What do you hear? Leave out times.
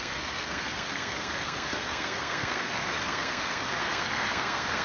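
Heavy typhoon rain pouring down: a dense, steady hiss full of separate drop hits.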